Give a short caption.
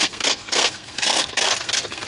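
Hand hammer blows on a chisel cutting into the rusty sheet steel of a 1954 VW bus front frame.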